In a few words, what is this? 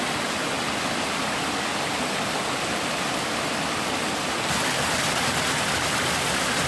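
waterfall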